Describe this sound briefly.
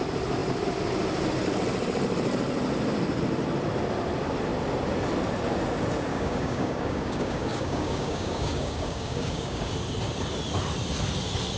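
ED76 electric locomotive and its liquefied-chlorine tank wagons rolling slowly past at low speed as the train arrives, wheels running on the rails and growing louder as the loco draws level.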